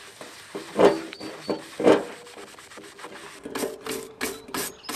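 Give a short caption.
Scrubbing a soapy stainless steel kettle by hand: a few slow rasping strokes with an abrasive sponge.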